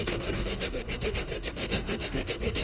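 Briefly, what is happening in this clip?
A small plastic model part being sanded by hand, rubbed rapidly back and forth on a sheet of sandpaper to take down its edge.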